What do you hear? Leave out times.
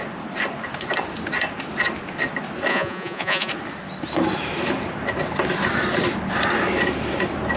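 Small metallic clicks and taps from a socket on the rear brake caliper carrier bolts being undone by hand.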